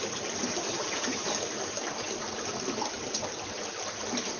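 River water running steadily over rocks, a constant trickling rush, with a faint sharp tick a little past the middle.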